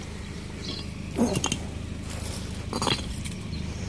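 Broken concrete slabs and rubble knocking and scraping as they are shifted by hand, twice, the second louder, about one and a half seconds in and about three seconds in, over a steady low hum.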